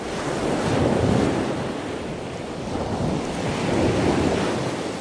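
Ocean surf: waves breaking and washing in as a steady rush that swells twice, about a second in and again near four seconds.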